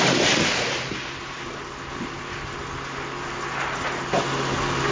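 A single shot from a Type 99 Arisaka bolt-action rifle in 7.7×58mm, firing original WWII-era Japanese ball ammunition. It goes off right at the start and its echo dies away over about a second. A few faint clicks follow later.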